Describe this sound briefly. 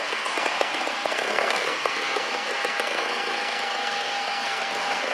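A trials motorcycle engine running at low revs, with irregular short ticks and pops over a steady rushing noise.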